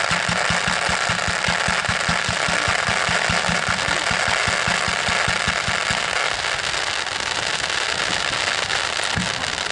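Star mine fireworks launching in rapid succession: a fast, even run of low thumps, about six a second, over a steady hiss. The run dies away about six and a half seconds in, and a few single booms follow near the end.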